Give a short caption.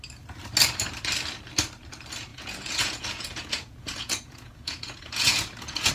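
Irregular bursts of clicking and rattling from small hard objects being handled, with short pauses between the bursts.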